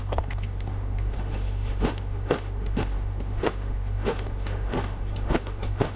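Ice dusted with matcha powder being crunched between the teeth close to a clip-on microphone: a steady run of sharp crunches, about three a second, over a steady low hum.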